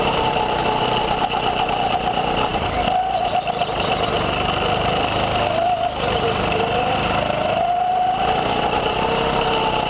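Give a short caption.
Go-kart engine running flat out on track, heard from onboard the kart. Its pitch rises and falls repeatedly as it accelerates out of corners and slows into them.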